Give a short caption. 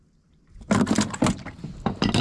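Clicking and clattering of fishing tackle being handled, a metal lip grip and a hard minnow lure with treble hooks, over steady wind rumble on the microphone.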